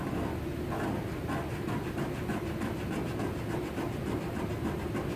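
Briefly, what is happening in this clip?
Fingernail scratching and rubbing at black car paint that brake fluid has softened over nearly a day.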